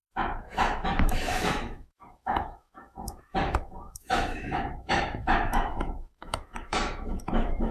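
Soft breathing and sighs close to the microphone, in short puffs with pauses, mixed with a few light taps and scratches of a stylus on a touchscreen.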